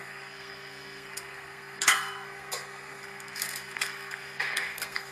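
Red tubular steel farm gate clanking and rattling as it is handled and swung open: one sharp ringing clank about one and a half seconds in, then a run of smaller metal knocks and rattles. A steady low hum lies underneath.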